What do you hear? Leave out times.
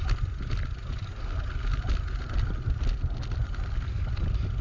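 Mountain bike rolling over a rocky gravel track: a continuous rumble with scattered clicks and rattles as the tyres and frame go over loose stones, and wind buffeting the microphone. A steady high whir runs underneath throughout.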